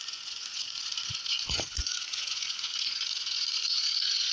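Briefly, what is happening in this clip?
Battery-powered Magic Tracks toy car running along its plastic track, its small motor and wheels making a faint, steady high-pitched whirring rattle.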